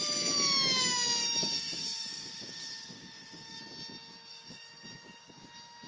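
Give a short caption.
Multiplex Funjet Ultra RC jet's electric motor and pusher propeller whining high overhead.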